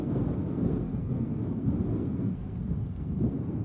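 Steady wind rush and running noise of a Vespa GTS 300 Super Sport scooter cruising on the highway, its single-cylinder engine under the wind, picked up by a mic on the rider's helmet chin strap.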